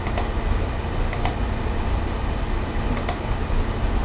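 Computer mouse clicked three times, each a quick double tick as the button is pressed and released, over a faint low steady hum.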